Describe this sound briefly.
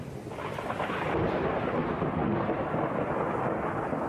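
Loud, steady rushing and rumbling noise of the kind a thunderstorm with rain makes.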